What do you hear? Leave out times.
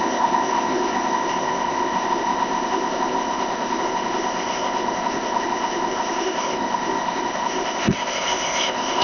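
Metal lathe running steadily while a boring bar cuts inside the bore of a muzzle-brake workpiece.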